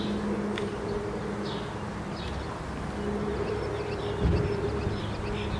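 Bumblebee buzzing in flight: a steady low hum that fades and comes back. Faint bird chirps sound behind it, and there is a brief low thump about four and a half seconds in.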